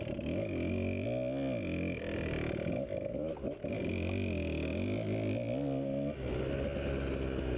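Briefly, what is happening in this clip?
Dirt bike engine revving up and down as the throttle opens and closes.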